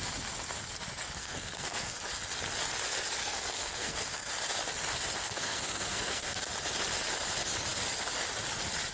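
Mongoose Tyax mountain bike rolling over a dirt track strewn with dry leaves: a steady crackling hiss from the tyres, with a few short knocks from bumps, the first about one and a half seconds in.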